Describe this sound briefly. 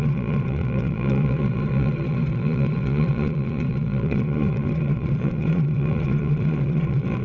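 Steady low drone of a tipper truck's diesel engine running at constant speed just ahead, mixed with road and wind rumble, heard from a bicycle-mounted camera.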